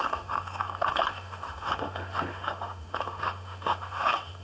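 Cardboard-and-plastic toy car packaging being pulled open and handled, giving irregular crackles, crinkles and scrapes.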